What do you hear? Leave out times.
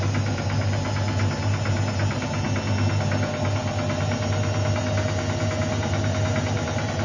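Arçelik 3650 front-loading washing machine in an intermediate spin with an unbalanced load.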